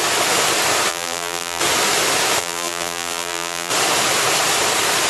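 Small waterfall pouring over a rock face, a steady rush of water.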